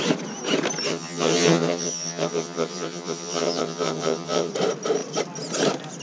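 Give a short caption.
Electric scale RC crawler truck working hard up rock: a rapid, irregular scrabbling and clattering of tires and chassis against stone, with a thin high whine from the drivetrain running through it.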